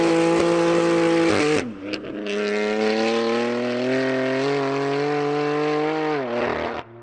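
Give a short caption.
BMW M3 F80's twin-turbo straight-six.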